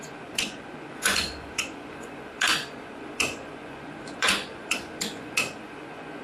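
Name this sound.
staples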